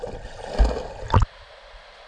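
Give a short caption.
Stream water gurgling and sloshing.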